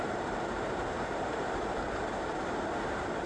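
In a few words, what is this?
car interior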